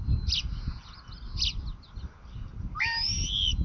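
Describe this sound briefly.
Bald eagle calls: a series of short, high chirps.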